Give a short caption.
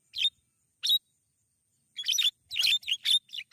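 Javan myna (jalak kebo) calls: a run of short, sharp, harsh notes.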